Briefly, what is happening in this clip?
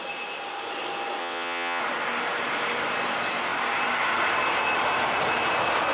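Boeing 737 airliner's CFM56 jet engines on final approach to landing: a steady high whine over a broad rushing noise that grows gradually louder as the jet comes closer.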